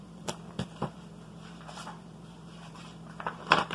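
Page of a hardcover picture book being turned in a quiet room: a few faint clicks in the first second, then a short rustle and flap of paper about three and a half seconds in.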